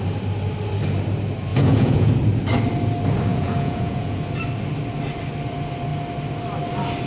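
Overhead crane hoist lowering a suspended transformer: a steady low machinery hum with a metallic knock about one and a half seconds in, then a steady whine from about two and a half seconds in as the hoist runs.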